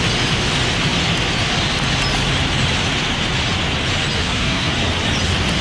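A large flock of birds calling all at once, a dense, steady chattering din, with a low rumble underneath.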